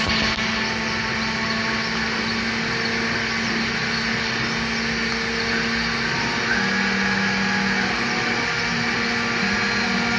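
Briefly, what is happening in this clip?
3018 desktop CNC laser engraver working.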